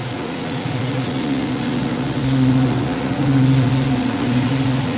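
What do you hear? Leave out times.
Hatchery chick-grinding machine running.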